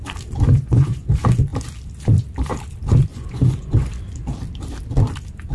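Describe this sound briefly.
Raw anchovies being mixed in a wet spice-and-flour masala batter.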